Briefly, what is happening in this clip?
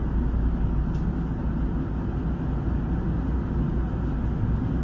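Jet airliner cabin noise in flight: the steady rumble and rush of the engines and airflow heard inside the cabin.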